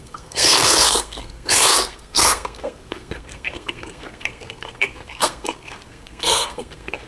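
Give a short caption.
Close-miked eating of thick cold udon noodles.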